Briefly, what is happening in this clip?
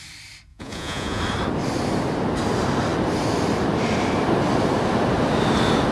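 Wind and sea surf buffeting the microphone: a steady rushing that starts suddenly after a short silence and a brief soft rush.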